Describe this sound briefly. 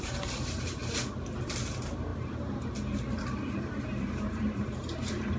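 Plastic cling wrap being handled.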